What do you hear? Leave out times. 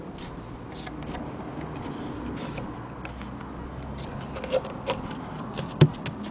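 Handling noise: scattered light clicks and ticks as a hand and camera move over a wooden gramophone cabinet.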